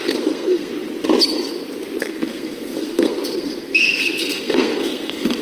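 Tennis rally: a serve and then racket strikes and ball bounces about a second apart, with a few short squeaks of tennis shoes on the court.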